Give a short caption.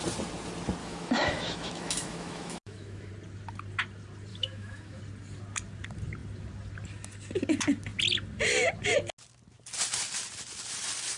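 Pet parrots calling.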